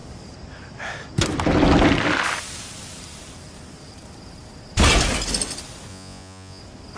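Two sharp crashes, one about a second in and one about four and a half seconds in. Each is followed by about a second of clattering, shattering noise. A faint high ringing tone runs underneath.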